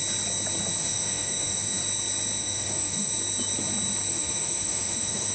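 Water running from a hose into the plastic tank of a knapsack sprayer as it is filled, under a steady high-pitched chorus of crickets and a low hum.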